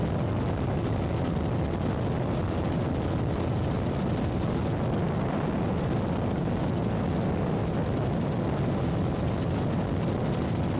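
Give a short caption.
Bell 206 JetRanger helicopter's turbine engine and rotor running steadily, heard from inside the cabin with the doors off.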